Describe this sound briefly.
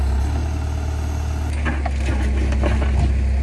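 Case backhoe loader's diesel engine running steadily, with a few short clunks over it.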